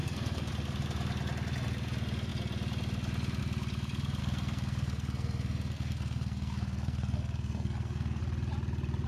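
Classic racing motorcycle and sidecar-outfit engines idling together, a steady low rumble with no revving.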